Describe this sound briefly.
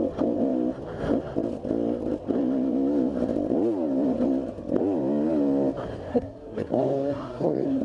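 Two-stroke KTM enduro motorcycle engine revving up and down again and again as the bike is ridden along a bumpy forest single track, with short knocks and rattles over the ground.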